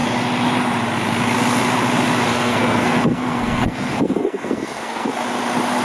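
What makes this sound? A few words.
tractor engine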